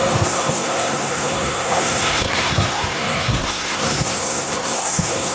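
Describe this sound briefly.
Hoover vacuum cleaner running with a steady motor whine and a rushing hiss of suction as its hose tool sucks up dirt and small debris from carpet, with scattered clicks of pieces being pulled into the tool.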